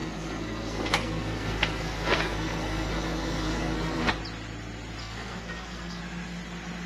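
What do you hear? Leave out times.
Mini excavator's diesel engine running steadily, its note rising and falling as the hydraulics take load. Several sharp clanks and clatters of the steel bucket striking and dropping rocky soil.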